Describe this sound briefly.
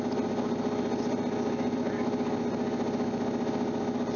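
Diesel multiple unit's underfloor engine running steadily, heard from inside the passenger carriage as the train travels along.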